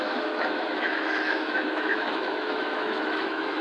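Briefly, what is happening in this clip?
ROPA sugar-beet cleaner-loader running steadily: its engine and conveyors hum while beets rattle over the pickup table and up the elevator conveyor.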